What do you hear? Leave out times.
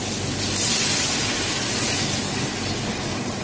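Chicken pieces with tomatoes and spices sizzling as they fry in a pan.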